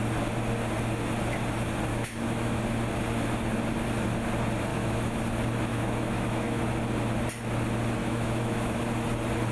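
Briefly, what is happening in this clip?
Spray gun hissing steadily as finish is sprayed onto a wooden rocking chair, over a constant machine hum.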